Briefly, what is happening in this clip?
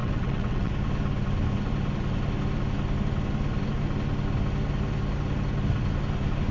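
Vehicle engine running with a steady low hum, heard from inside the cabin.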